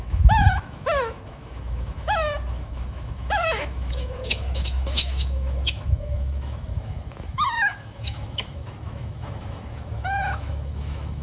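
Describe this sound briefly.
Baby macaque crying.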